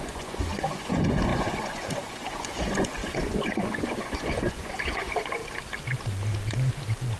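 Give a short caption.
Underwater sound picked up by a camera held under the surface: water moving and bubbling, with scattered clicks and several dull knocks.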